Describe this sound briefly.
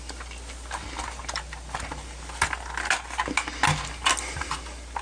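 Irregular sharp clicks and taps of small hardware being worked: a screwdriver on the tiny screws of a portable CD player's plastic back, the screws set down on the bench, and the plastic case handled and pried apart.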